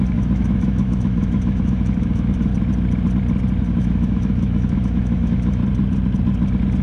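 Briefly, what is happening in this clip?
Snowmobile engine running steadily at cruising speed on a trail ride.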